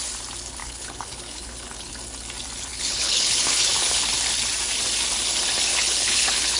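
Breaded whiting fillets sizzling as they deep-fry in hot oil in a pan, a steady crackling hiss. It is quieter at first and louder from about three seconds in.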